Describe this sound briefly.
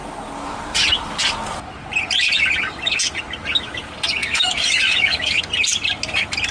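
Budgerigars chirping.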